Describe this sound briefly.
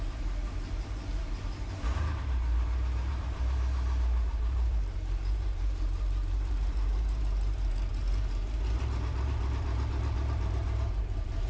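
Dodge Power Ram 250 pickup's engine being started.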